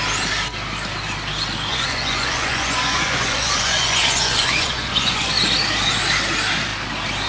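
The electric motors of several 1/10 scale 4WD off-road RC buggies racing, their whines overlapping and rising and falling in pitch as the cars accelerate and brake.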